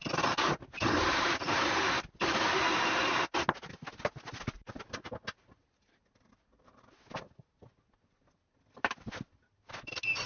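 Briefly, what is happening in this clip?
Cordless drill boring hinge cup holes into a 20 mm engineered oak worktop.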